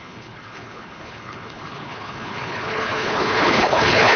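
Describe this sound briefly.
Electric multiple-unit local train passing close by on electrified double track.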